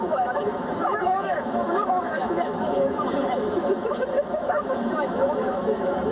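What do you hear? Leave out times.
Chatter of a crowd of young people talking at once: many overlapping voices, none clear enough to make out.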